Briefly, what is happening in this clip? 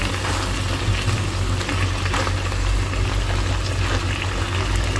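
Marinated chicken pieces sizzling steadily in hot oil in a frying pan.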